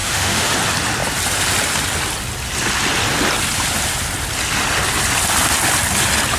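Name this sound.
dog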